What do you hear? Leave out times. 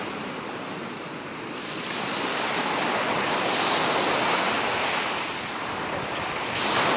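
Sea waves washing in and ebbing, swelling and fading in several surges.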